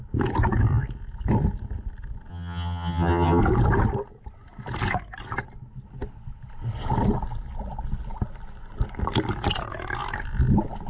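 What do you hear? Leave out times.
Scuba diver breathing underwater through a regulator.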